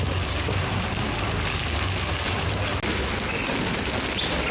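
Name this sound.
garden hose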